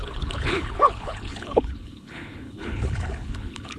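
Water lapping and sloshing around a kayak with a steady low rumble, broken by a few short chirp-like tones that rise and fall about one and nearly two seconds in.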